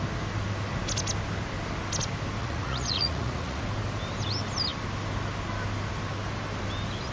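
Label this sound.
coot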